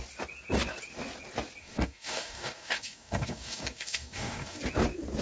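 Bedsheets being pulled off and spread over a mattress: quiet rustling of cloth with scattered soft knocks, and one sharp knock about two seconds in.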